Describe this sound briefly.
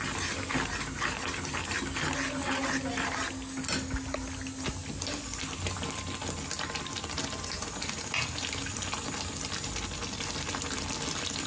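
Thick spinach puree bubbling in an iron kadai while a spatula stirs it, with many scattered sharp pops and clicks over a steady bubbling hiss.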